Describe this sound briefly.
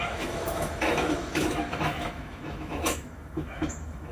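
Scattered clicks and knocks of tools and metal parts being handled on a workbench, over a steady low hum.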